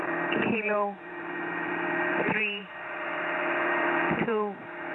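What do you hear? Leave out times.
Shortwave single-sideband radio static on the 8992 kHz HFGCS channel.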